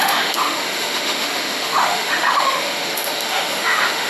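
Short vocal sounds from a shepherd-type dog, pitched up by sped-up playback, coming in three brief bunches: near the start, about halfway, and at the end.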